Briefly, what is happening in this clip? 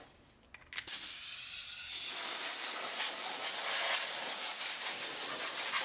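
A long, loud, steady hiss of compressed air blown into an open desktop computer case.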